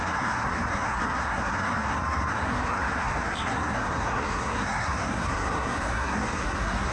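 Steady, even rushing background noise with no clear events.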